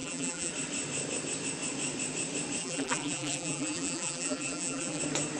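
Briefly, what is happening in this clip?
Insect chirping, likely a cricket.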